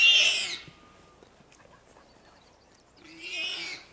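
Warthog squealing in distress while lions hold it: two shrill squeals of less than a second each, one right at the start and one about three seconds in.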